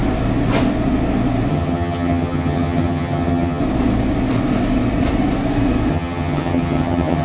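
Inside a SEPTA Market-Frankford Line M-4 car standing at an elevated station: a steady hum from the car's equipment, with a single knock about half a second in as the doors shut. Near the end a rising motor whine comes in as the train starts to pull away.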